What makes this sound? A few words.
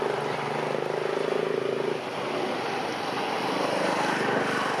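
rain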